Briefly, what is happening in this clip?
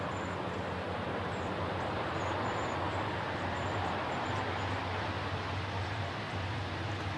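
A consist of three CSX diesel-electric locomotives working hard uphill: a steady, heavy engine drone with a low hum, growing slightly louder as the train approaches.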